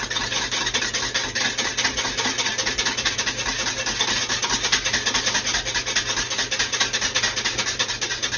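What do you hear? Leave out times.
Small wire whisk beating yeast, sugar and warm water in a glass measuring cup: a rapid, steady scraping and clinking of the wires against the glass.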